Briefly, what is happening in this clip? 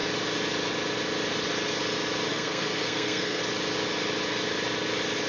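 Compressed-air gravity-feed paint spray gun hissing steadily as it sprays paint onto a car fender, over a steady mechanical hum.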